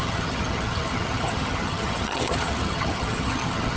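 Steady low background rumble with one short, sharp sound a little over two seconds in.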